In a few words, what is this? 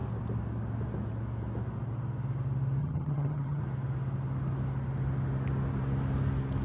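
engine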